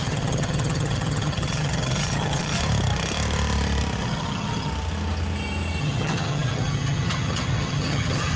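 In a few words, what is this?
motorcycle exhaust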